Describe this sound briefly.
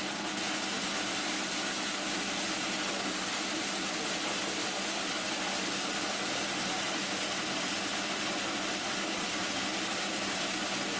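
Electric peanut peeling machine running steadily, its motor driving the peeling drum by V-belts: a dense, even rush with a steady hum underneath.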